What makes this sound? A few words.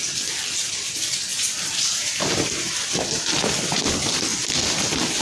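footsteps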